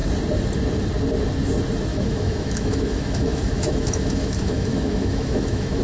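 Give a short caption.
Steady low rumble of background noise, even in level throughout, with a few faint light clicks now and then.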